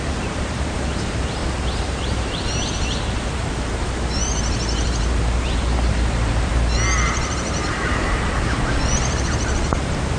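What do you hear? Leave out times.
Birds calling in bushland.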